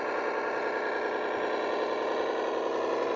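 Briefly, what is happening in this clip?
Radio-controlled hydraulic tipper truck running, a steady mechanical hum and whine.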